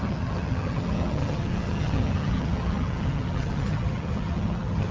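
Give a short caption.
Road traffic moving again over a railroad level crossing: a van and cars drive across close by, over a steady low hum.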